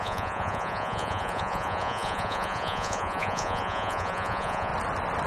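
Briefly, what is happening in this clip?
Steady rain falling on the river and on a hooded jacket close by, an even hiss that swells slightly.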